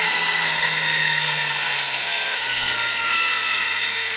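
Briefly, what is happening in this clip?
High-speed precision drill press running with a high, many-toned whine.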